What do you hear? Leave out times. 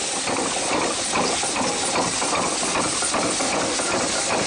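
Small steam engine running on low steam pressure, hissing loudly with a fast, even exhaust beat. Steam leaks from its worn seals all the while.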